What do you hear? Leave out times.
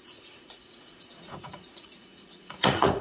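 Soft rubbing and small clicks of a block of butter being spread around the inside of a nonstick frying pan.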